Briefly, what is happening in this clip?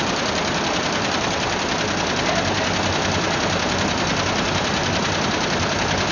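Computer embroidery machine running, its needles stitching in a fast, steady clatter.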